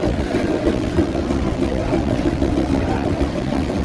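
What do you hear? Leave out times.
A steady low rumble with indistinct murmuring voices over it.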